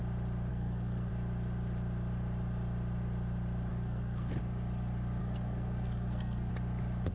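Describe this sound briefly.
An engine running at one steady speed, a constant low drone, with a few faint clicks and knocks over it.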